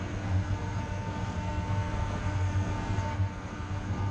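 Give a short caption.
A vehicle's engine runs steadily while it drives along a street, with road and wind noise.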